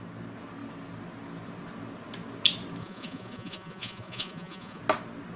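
Small sharp clicks and taps from a metal vape atomizer and a plastic e-liquid dropper bottle being handled while juice is dripped onto the coil, the loudest a little under two and a half seconds in, over a faint steady hum.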